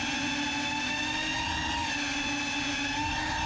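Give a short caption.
GEPRC Cinelog 35 cinewhoop drone in flight, its motors and ducted propellers whining steadily.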